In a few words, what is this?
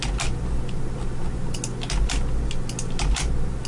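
computer keyboard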